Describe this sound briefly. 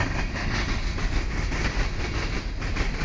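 Loaded-style CSX coal train of open-top hopper cars rolling past close by: a loud, steady rumble of steel wheels with a continuous rapid clatter as the trucks pass over rail joints and the track crossing.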